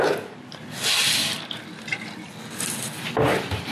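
Cloth rag rubbing a shellac finish onto a bare wooden board, with the finish squirted from a plastic dispensing bottle. A short hiss comes about a second in and a soft knock just before the end.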